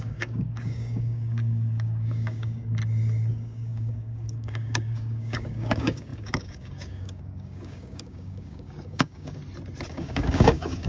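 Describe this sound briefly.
Scattered clicks and knocks of a door-latch rod and its plastic retaining clips being handled and snapped into place inside an opened car door.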